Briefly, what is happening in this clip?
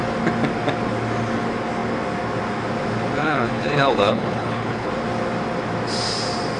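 Tunnel car wash running: a steady wash of water spray and spinning friction brushes over a constant machine hum from its motors and pumps, with a few short knocks as the brushes and cloth strips hit the vehicle.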